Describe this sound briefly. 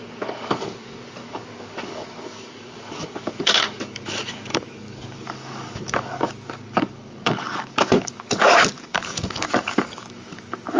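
Cardboard trading-card boxes handled on a table: scattered knocks and scrapes as they are slid, stacked and set down.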